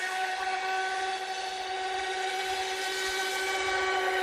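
2000 kV brushless electric motor of a Feilun FT011 RC speedboat running at speed, a steady high-pitched whine that gets a little louder near the end.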